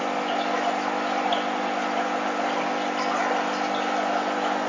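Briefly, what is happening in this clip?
Aquarium running: steady bubbling and trickling water from an air-driven sponge filter over a constant low hum, with scattered small bubble pops.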